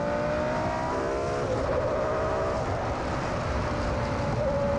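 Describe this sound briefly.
Formula 1 car's V10 engine at high revs, climbing in pitch as it accelerates, with sudden drops at gear changes.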